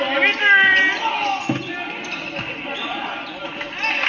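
Basketball game sounds on a hardwood gym floor: several short high sneaker squeaks in the first second, a basketball bouncing, and background voices.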